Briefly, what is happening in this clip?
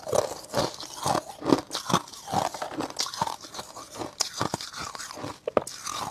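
Ice crunching and being chewed as frost-coated ice discs are bitten off mouthful by mouthful: a dense, irregular run of sharp crunches.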